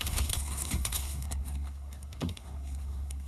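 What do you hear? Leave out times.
Yellow snap-off utility knife being handled, its blade slider clicking out in a run of quick small clicks.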